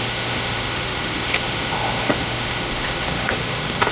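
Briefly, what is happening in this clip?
Steady outdoor hiss of a lake shore, with a few faint clicks and short high squeaks scattered through it.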